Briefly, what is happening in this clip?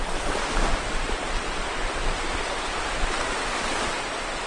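Small surf waves breaking and washing up the beach, a steady rushing noise.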